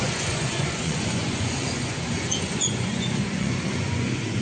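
Steady low rumble of motor-vehicle traffic running close by.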